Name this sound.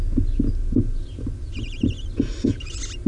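barn owl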